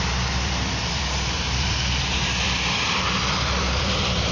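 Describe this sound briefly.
Lockheed C-130 Hercules' four turboprop engines at take-off power.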